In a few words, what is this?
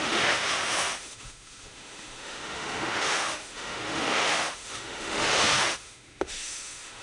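cornstarch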